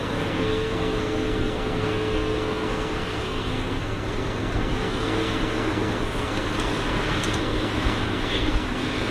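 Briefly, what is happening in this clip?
Doosan DX225LC excavator's diesel engine working under load as it digs and swings.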